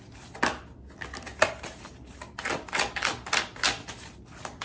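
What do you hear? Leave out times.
A deck of tarot cards being shuffled and handled.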